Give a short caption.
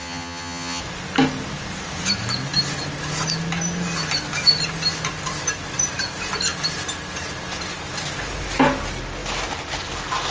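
Paper towel rubbing finish onto a turned apple wood pot: soft rustling and scattered small clicks.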